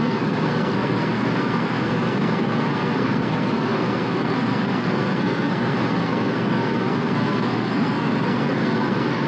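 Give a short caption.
Steady, even hum of distant road traffic.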